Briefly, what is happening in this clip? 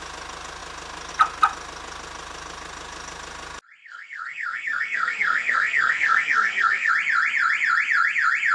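Toyota Calya's car alarm siren going off.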